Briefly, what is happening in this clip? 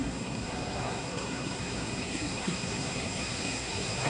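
Airliner cabin noise after landing: a steady low hum with a few thin constant tones above it, and faint indistinct passenger voices in the background.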